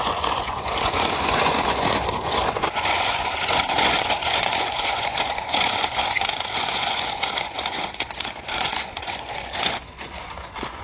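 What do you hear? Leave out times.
Plastic wheels of a toy sedan car rolling and scraping along a rough concrete wall top as it is pushed by hand: a continuous gritty rattle that swells and fades.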